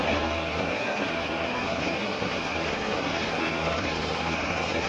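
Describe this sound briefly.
Steady heavy machinery noise at a plant construction site: a continuous low engine-like hum under a broad hiss, unchanging throughout.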